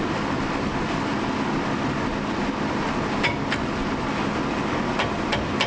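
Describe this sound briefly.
Large drum shop fan running steadily.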